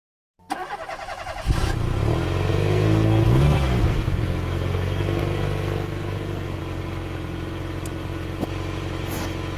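An engine cranks for about a second, catches, revs up and back down, then settles into a steady idle.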